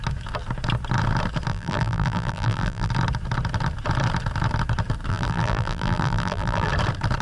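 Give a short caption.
A 4x4's engine running under load while driving over a rough dirt track, heard from inside the cab, with frequent irregular knocks and rattles from the bumpy ground.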